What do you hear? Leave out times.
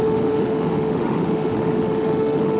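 Airbus A320 cabin noise heard from a window seat over the wing: a steady roar of engines and rushing air, with a steady hum and a fainter higher tone running through it.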